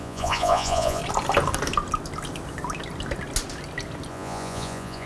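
Old engine coolant dripping and trickling out of a removed motorcycle cooling-system part into a bucket of drained coolant. The splashing is busiest in the first couple of seconds, then thins to single drips.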